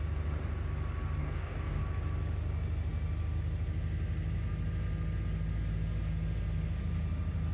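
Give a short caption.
Wheat thresher running steadily: a continuous low mechanical drone from the machine and the engine driving it, with a dense clatter and rush of the threshing over it.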